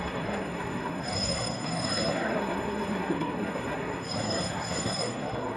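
English Electric Class 40 diesel locomotive D345 running, a steady rumble. Twice, a high-pitched whine comes in over it for about a second at a time.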